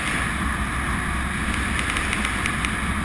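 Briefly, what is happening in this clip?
Steady rush of wind buffeting the camera's microphone, with tyre noise on tarmac, as a road bike freewheels at speed.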